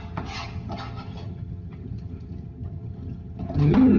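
Light kitchen handling at a table: a few faint clicks and rustles of food and utensils in the first second, then mostly a steady low hum.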